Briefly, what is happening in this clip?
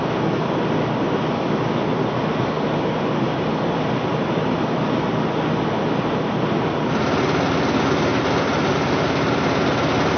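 Spray Fill Xpress chemical mixing station running loudly and steadily as it fills.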